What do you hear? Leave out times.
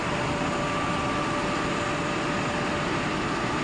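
Snack pellet extrusion line running: a loud, unbroken machinery drone from its motors, blowers and vibrating conveyors, with a thin high whine that fades in and out.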